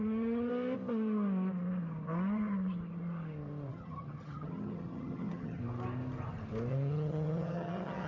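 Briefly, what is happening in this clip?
Honda Civic SiR's B16A four-cylinder engine revving hard through a cone slalom. Its pitch climbs and falls away again and again with each acceleration, lift and shift, and the tyres squeal at times.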